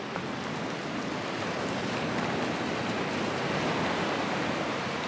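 Small waves breaking and washing up over shallow water on a sandy beach: a steady hiss of surf and foam.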